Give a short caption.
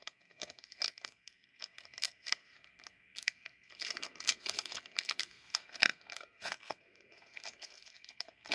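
Wrapper of a 1st Edition Pokémon Jungle booster pack being torn and peeled open by hand, giving crinkling, tearing crackles.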